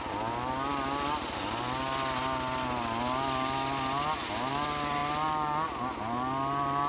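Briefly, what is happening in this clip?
Homemade circular sawmill blade ripping a trembesi log lengthwise.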